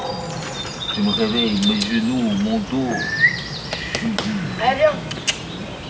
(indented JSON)
{
  "title": "Avenue Nekkersgat, Uccle, Belgique - cars are back",
  "date": "2020-04-15 18:32:00",
  "latitude": "50.79",
  "longitude": "4.33",
  "altitude": "63",
  "timezone": "Europe/Brussels"
}